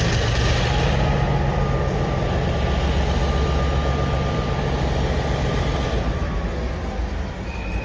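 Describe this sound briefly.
Train running through the station with a steady, loud low rumble.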